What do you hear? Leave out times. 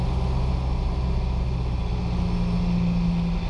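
Cessna 172's piston engine and propeller running steadily at low power, heard from inside the cabin during the landing rollout.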